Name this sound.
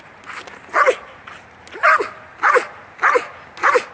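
dog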